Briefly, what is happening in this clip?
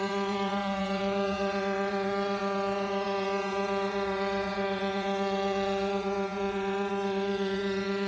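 Ship's horn sounding one long, unbroken low blast on a single steady note.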